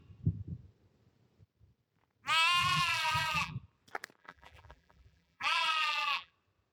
Sound effects > Animals
Young goat bleating. Field recording, with Samsung phone.
bleating, farm